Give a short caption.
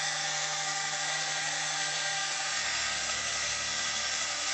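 Old Arboga drill press running steadily, its motor and spindle giving an even whine with several fixed tones, while drilling holes in a small aluminium bar.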